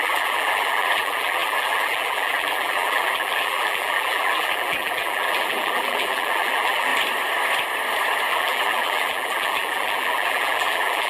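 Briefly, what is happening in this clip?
Heavy rain shower falling on a roof.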